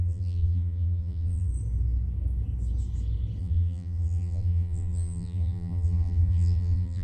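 Low, fluctuating rumble, typical of wind buffeting the microphone, with faint high chirps scattered above it.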